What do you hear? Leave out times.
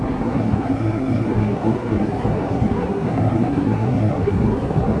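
Steady mechanical hum of machinery running continuously: a low drone with a fainter, constant higher whine over it.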